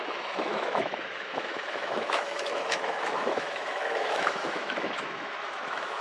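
Wind buffeting the microphone and water moving around a yacht's hull, with scattered small knocks and clicks from the deck and rigging.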